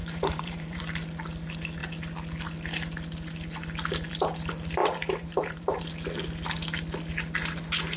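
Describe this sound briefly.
Wooden spatula stirring thick pav bhaji vegetable and mashed-potato mix in a kadhai: irregular wet squelches and light knocks against the pan, over a steady low hum.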